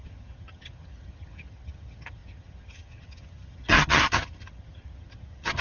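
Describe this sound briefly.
Loose Lego pieces clattering and scraping as a hand rummages through a plastic storage tub, in dense bursts of clicks and rustling with quieter gaps between them.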